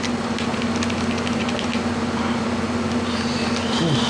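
Scattered light clicks of keys being pressed, a few each second, over a steady hum.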